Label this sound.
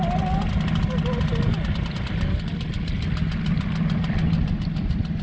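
outboard motor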